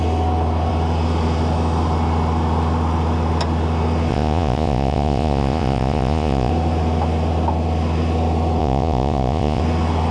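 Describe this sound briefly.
Mobility Dipper 4x4 loader's engine running steadily at a constant speed, heard close up from the operator's seat.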